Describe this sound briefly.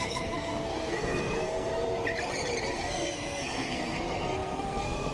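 Racing go-kart running at speed.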